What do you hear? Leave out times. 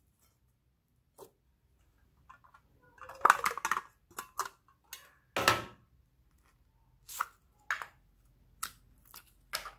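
Slime being squeezed and kneaded by hand, giving irregular wet clicks, pops and crackles as trapped air bursts, with a few louder squelching bursts along the way.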